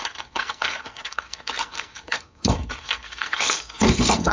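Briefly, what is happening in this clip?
Small brass shutter hinges clinking and rattling as they are handled and taken from their packaging, with rustling of the pack.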